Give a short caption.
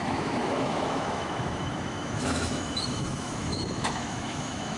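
CAF Urbos 3 electric streetcar rolling past close by on its rails.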